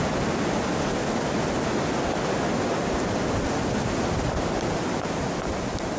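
Wind blowing on the microphone: a steady hiss with gusty low rumbles near the start, and a few faint sharp clicks near the end.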